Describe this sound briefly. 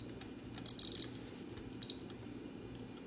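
Small plastic parts clicking and rattling as the legs of a Zoids Wild Scorpear scorpion model kit are repositioned by hand.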